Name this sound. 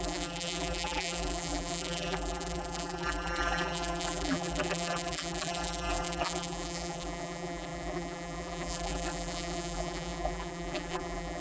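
seatbelt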